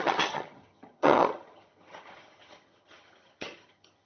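A few short knocks and rustles of things being handled, the loudest about a second in, then fainter ones.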